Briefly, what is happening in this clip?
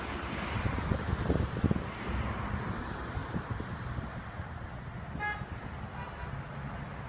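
City traffic at an intersection: cars and an articulated city bus driving past, engines and tyre noise.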